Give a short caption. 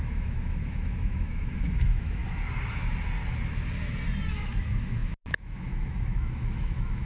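Steady low rumble of a car driving through city traffic, heard from inside the cabin.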